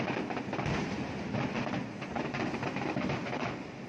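Fireworks display: aerial shells bursting in a dense, continuous run of bangs and crackles, with a heavy low boom about a second in.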